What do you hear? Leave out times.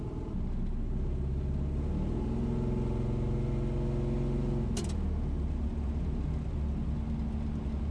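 Cammed small-block Chevy V8 with long-tube headers and a loud aftermarket exhaust, heard from inside the cab of a 1983 Chevy C10 pickup while driving.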